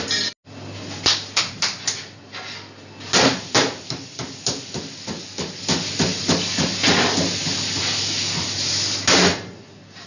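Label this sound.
dough slapping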